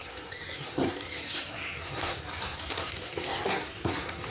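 Wooden spatula stirring a thick, simmering citron pickle in a non-stick pan, with a few short scrapes and taps against the pan over a faint sizzle.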